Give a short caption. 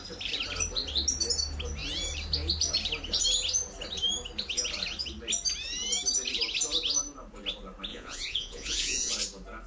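European goldfinch calling loudly and continuously: quick twittering chirps and sharp rising and falling notes, the strong wild-style ('campero') call wanted in a goldfinch decoy bird.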